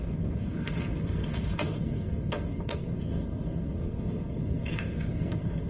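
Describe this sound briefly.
Disposable exam gloves being pulled on.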